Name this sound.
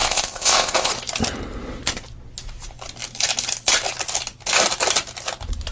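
foil card pack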